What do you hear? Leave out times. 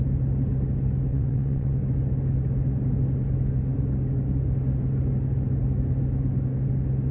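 Steady car cabin noise while cruising at highway speed: an even engine drone with tyre and road rumble underneath.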